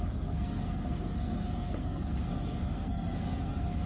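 Steady low engine rumble with a faint constant hum above it.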